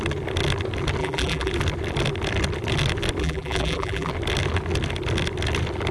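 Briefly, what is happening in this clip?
Wind buffeting the microphone of a moving camera, over a steady low rumble.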